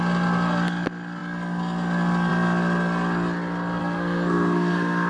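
Air conditioner compressor running with a steady electrical hum while the condenser fan motor, whose capacitor is far out of spec, has failed to start. A knock about a second in, then the hum drops off sharply near the end amid a few clicks.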